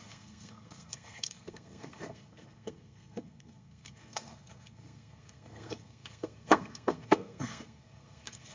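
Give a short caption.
A car alternator being worked by hand into its mounting position in the engine bay, knocking and scraping against the surrounding metal. Irregular clunks and clicks.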